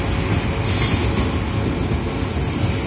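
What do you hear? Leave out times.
Odakyu commuter train running through a level crossing, its wheels clattering and squealing on the rails in a steady rumble.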